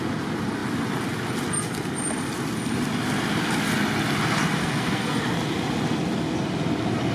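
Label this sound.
traffic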